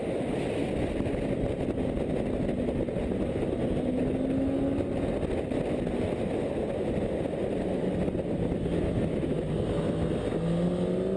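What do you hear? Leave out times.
Wind buffeting an onboard camera on a sport motorcycle at track speed, over the engine's running note.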